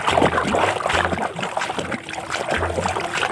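Muddy water splashing and sloshing in a tub as a hand scrubs a toy truck back and forth under the surface, in quick, uneven splashes.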